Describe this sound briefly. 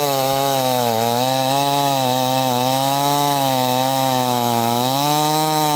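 Husqvarna 390 XP two-stroke chainsaw cutting through a large log under load, its engine speed dipping and recovering several times as it bogs in the cut.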